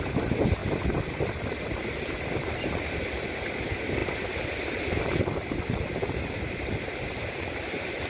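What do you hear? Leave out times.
Steady rushing of falling water, with wind gusting on the microphone.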